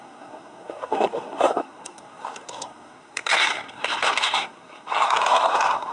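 Rustling and crinkling from handling a bag of dry cat food, and dry kibble rattling into a clear plastic tray, in several short bursts, the longest about five and a half seconds in.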